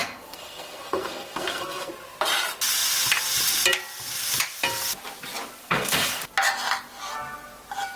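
Sliced carrots and onion sizzling in a frying pan while a spatula stirs them, with a series of sharp knocks and scrapes of the spatula against the pan. Near the end the spatula scrapes the vegetables out of the pan onto a plate.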